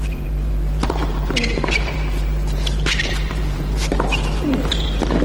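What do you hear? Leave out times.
Tennis ball bounced a few times on a hard court.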